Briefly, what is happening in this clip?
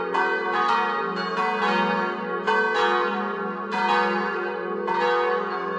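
Four church bells cast by Giovanni Colbacchini of Trento, tuned to a G-flat major diatonic scale, swinging full circle together in a plenum peal.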